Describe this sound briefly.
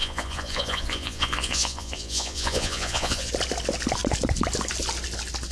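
Wet mouth sounds close to a binaural microphone.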